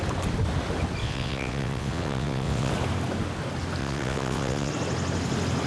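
Small lake waves lapping steadily on a sandy shore, with wind rumbling on the microphone.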